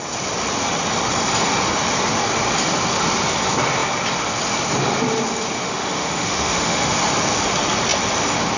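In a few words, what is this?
factory machinery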